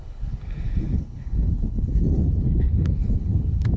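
Wind buffeting the microphone: a low, uneven rumble that grows louder about one and a half seconds in, with a couple of sharp clicks near the end.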